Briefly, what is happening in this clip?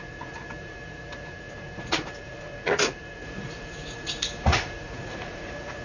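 Hex screwdriver and hands working on an RC buggy's screws and plastic gear covers: scattered small clicks, taps and plastic knocks.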